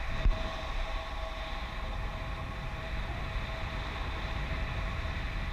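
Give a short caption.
Airflow buffeting the camera's microphone in paragliding flight.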